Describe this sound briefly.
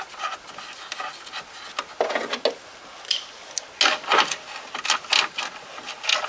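Hand ratchet and socket clicking as it turns in the screw that holds the coolant overflow tank.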